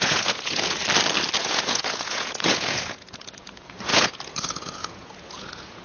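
A clear plastic bag crinkling and rustling as it is handled, for about three seconds, then one sharp crackle about three and a half seconds in and a few quieter ones after it.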